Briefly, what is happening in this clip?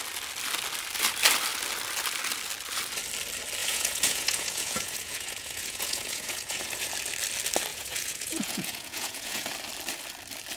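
Plastic Maggi instant-noodle wrappers crinkling and rustling as packets are torn open by hand and the dry noodle blocks taken out.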